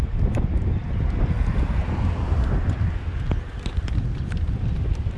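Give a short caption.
Wind buffeting the microphone of a camera on a moving road bike, with a heavy low rumble from the ride and scattered small clicks and rattles.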